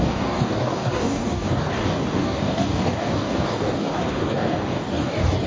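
Sobema Superbob fairground ride running at speed: the cars' wheels give a loud, steady rumble on the circular track, with riders' voices faintly over it.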